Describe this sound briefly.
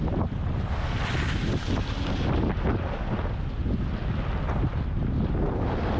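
Heavy wind buffeting the microphone as a skier runs down a groomed slope.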